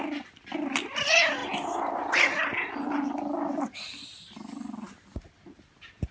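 Young puppies growling and whining, with two higher yelps in the first few seconds; the sounds die down after about four seconds.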